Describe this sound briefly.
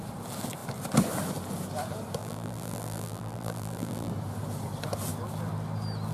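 Distant, indistinct voices of players training on a field, with scattered sharp thuds and smacks from the drills.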